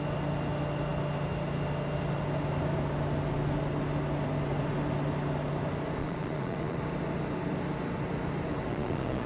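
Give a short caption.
Steady mechanical hum and hiss of shop machinery, with a low drone and a few faint steady tones.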